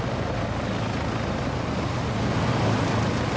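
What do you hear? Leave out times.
Several B-29 Superfortress 18-cylinder air-cooled radial piston engines (Wright R-3350s) running with their propellers turning. It is a loud, steady, deep drone that swells slightly a few times.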